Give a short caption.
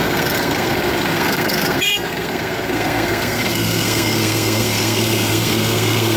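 Diesel tractor engines running steadily with a low, even hum.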